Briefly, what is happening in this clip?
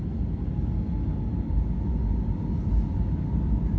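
Airbus A321 jet engines spooling up to takeoff thrust, heard from inside the cabin.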